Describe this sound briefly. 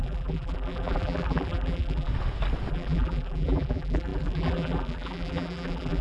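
Wind rushing over the microphone while skiing downhill, with the hiss of skis on snow swelling and easing through the turns.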